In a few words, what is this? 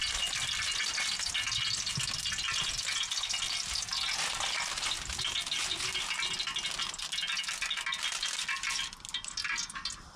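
frying fat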